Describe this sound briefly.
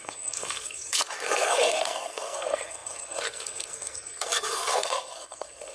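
A spatula stirring chicken pieces in a metal cooking pot, mixing them through turmeric and masala. Wet scraping and shuffling, with three sharp clinks of the spatula against the pot.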